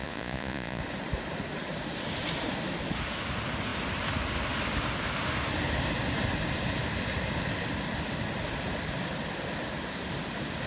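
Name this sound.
ocean waves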